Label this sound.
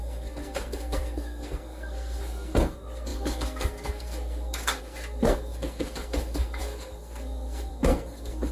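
footsteps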